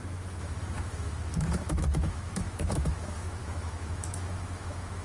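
Typing on a computer keyboard: a short run of key clicks and taps about one and a half seconds in, then a couple of single clicks, over a low steady hum.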